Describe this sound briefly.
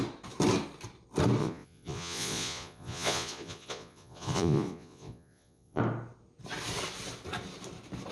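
A cardboard shipping box handled on a wooden table and its packing tape torn open: noisy ripping and rustling of cardboard, with several knocks of the box against the wood.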